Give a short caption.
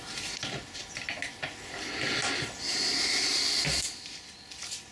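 Metal parts clinking and knocking a few times as a bearing carrier is worked onto a lathe drive shaft held in a vise.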